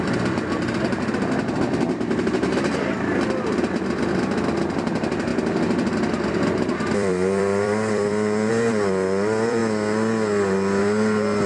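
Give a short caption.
Sidecar motocross engines revving hard, their pitch rising and falling over and over as a rig struggles in deep mud.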